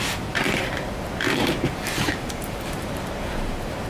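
A few short, faint rustles and scratches of hands handling a darning needle and yarn against a cloth doll's crocheted yarn cap, the last of them a little past two seconds in.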